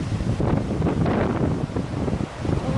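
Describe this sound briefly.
Wind buffeting the camera microphone in uneven gusts over a steady rushing hiss.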